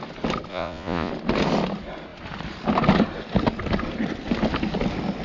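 Mountain bike clattering down a rough rocky descent: a rapid, uneven string of knocks and rattles as the tyres, frame and drivetrain hit rocks and drainage ditches.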